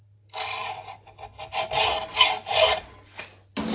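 Long flat hand file worked back and forth across a knife's wooden handle held in a vise: dry rasping strokes begin about half a second in, roughly two a second. A faint steady low hum runs underneath.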